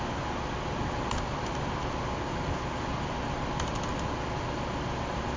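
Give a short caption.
A handful of separate, spaced-out clicks of computer keyboard keys during code editing.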